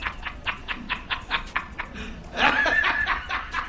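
A man laughing: a quick run of short breathy laugh pulses, about eight a second, then a higher-pitched burst of laughter near the three-second mark.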